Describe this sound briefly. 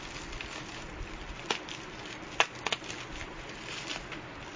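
Bubble wrap around an ink bottle being handled and unwrapped: irregular crinkling and crackling of plastic with sharp snaps here and there.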